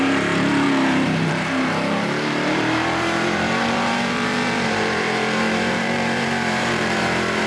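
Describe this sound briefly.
Turbocharged Holden Commodore ute engine held at high revs during a burnout, the rear tyres spinning.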